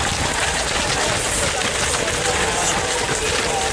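Many runners' footsteps overlapping in a steady, dense stream as a large pack of race runners passes close by, with indistinct voices mixed in.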